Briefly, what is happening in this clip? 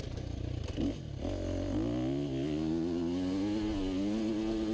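A 125cc two-stroke motocross bike engine being ridden hard, revs repeatedly climbing and dropping as the throttle is opened and shut.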